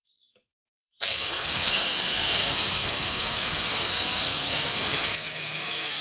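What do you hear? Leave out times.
Small handheld electric circular saw running and cutting into a kithul palm log: a steady high whine with a hiss.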